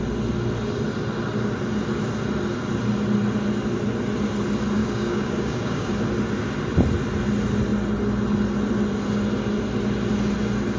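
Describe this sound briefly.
Steady low mechanical hum of a running motor.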